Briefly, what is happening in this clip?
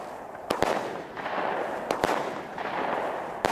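Small consumer fireworks battery (the 'Greta Thunfisch' shot cake) firing shot after shot.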